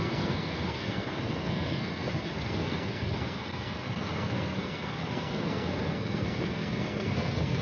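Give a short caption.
Harley-Davidson Street Glide motorcycle riding along at a steady speed: an even engine drone mixed with road and wind noise.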